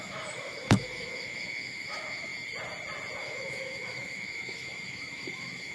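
A steady, high, shrill drone of insects, with one sharp click about half a second in.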